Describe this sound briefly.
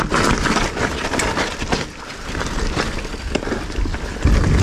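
Mountain bike descending a dirt trail: a steady low rumble of wind buffeting the camera microphone and tyres running over the dirt, with many sharp clicks and rattles from the bike.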